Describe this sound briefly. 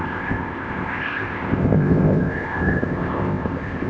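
Twin-engine jet airliner at takeoff thrust as it lifts off and climbs out: a steady, broad engine rumble with a thin high whine running through it.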